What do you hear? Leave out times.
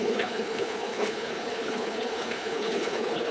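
Steady background hiss like running water or a fan, with a few faint light clicks.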